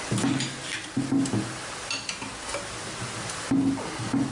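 A wrench twisting a corroded sheet-steel coolant pipe out of the Toyota 2C diesel block, where it is fixed with solder rather than a thread. Metal scrapes and creaks in several short bursts, with sharp clicks in between.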